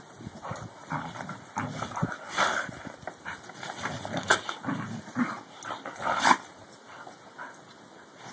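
Two Australian Shepherds play-fighting in snow: short dog vocalisations and scuffling in irregular bursts, busiest through the middle and quieter near the end.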